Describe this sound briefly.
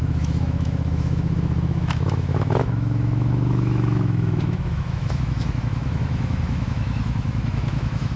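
ATV engine running steadily while riding off-road.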